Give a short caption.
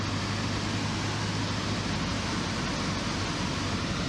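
Cessna 152's four-cylinder Lycoming engine and propeller droning steadily, heard inside the cockpit with the rush of airflow, during final approach.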